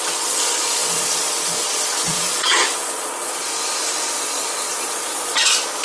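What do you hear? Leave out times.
Winter bamboo shoots and cured pork sizzling as they are stir-fried in a wok, with a steady hiss and a few sharp clatters of the spatula against the pan.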